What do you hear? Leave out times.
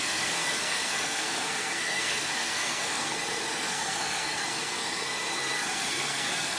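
Hand-held hair dryer blowing steadily, a constant rush of air with a thin high whine, drying freshly stamped ink.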